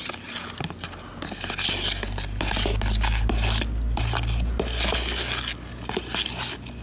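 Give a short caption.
A metal spoon stirring a thick soap-and-salt slime mixture in a plastic bowl: irregular clicks and scrapes of the spoon against the bowl.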